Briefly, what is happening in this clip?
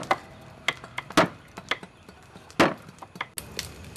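Cleaver chopping pork on a thick wooden chopping board: a handful of sharp, unevenly spaced chops.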